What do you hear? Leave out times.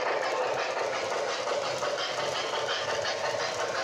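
MTH Rail King O-gauge model train running on its track: steady rolling and motor noise with a fine even rhythm.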